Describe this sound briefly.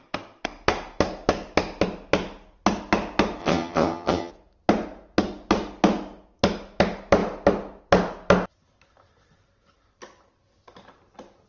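Mallet knocking glued wooden cabinet parts down onto their dowels.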